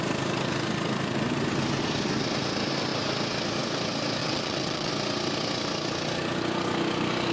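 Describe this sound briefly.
Motorised tricycle's small motorcycle engine running steadily under way, loud and close from inside the sidecar.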